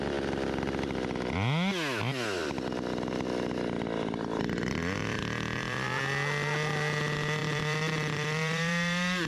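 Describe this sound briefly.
Gas-powered top-handle chainsaw revved in a series of full-throttle bursts while cutting a maple stem. Each burst climbs to a high, flat pitch and falls back, and the pitch sometimes holds lower for a moment as the chain bites into the wood.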